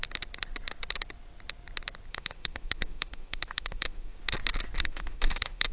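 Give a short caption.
Rapid scratching and scraping strokes in bursts, from a wet tyre and steel rim being scrubbed by hand.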